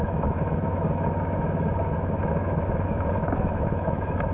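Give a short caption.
Golf cart driving steadily across grass, its motor droning evenly, with occasional short knocks and rattles.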